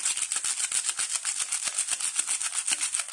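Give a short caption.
Small plastic seasoning sachets crinkling as they are handled, squeezed and torn open.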